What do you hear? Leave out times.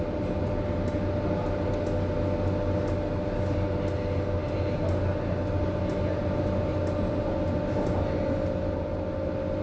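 Inside a Berlin U-Bahn H-series train pulling away.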